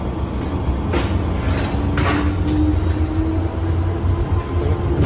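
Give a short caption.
Inside a running MTR M-train car.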